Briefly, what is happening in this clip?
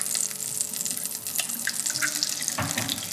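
An egg frying in a stainless steel pan on an electric stove, sizzling steadily, with several sharp knocks from the pan and utensils.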